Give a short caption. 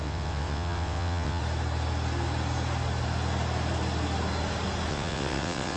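JR Central HC85 series hybrid diesel railcar pulling away from a station platform.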